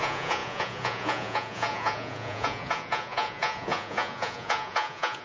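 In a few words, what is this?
metal knocking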